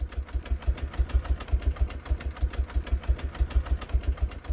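Motorcycle engine idling, an even, rhythmic train of low thumps at about eight a second.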